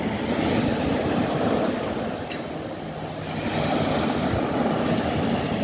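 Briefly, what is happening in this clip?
Steady wash of sea surf breaking on the beach, mixed with wind on the microphone.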